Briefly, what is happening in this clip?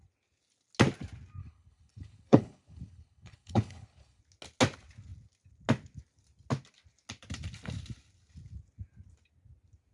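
Firewood being chopped.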